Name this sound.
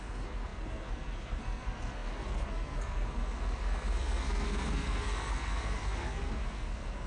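bus engine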